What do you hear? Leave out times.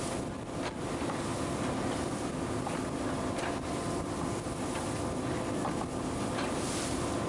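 Wind buffeting the microphone on a salmon seiner's deck, over the steady drone of the boat's engine and the wash of rough sea.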